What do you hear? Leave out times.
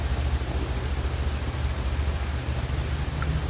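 Steady low hum over an even hiss: background room noise with no distinct events. The slow pour of the thick resin makes no sound that stands out.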